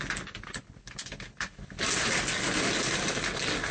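Plastic garment covers of clear film and black fabric being handled and shaken out, the plastic crinkling and rustling. A few faint ticks in the first half, then steadier, louder rustling from about halfway.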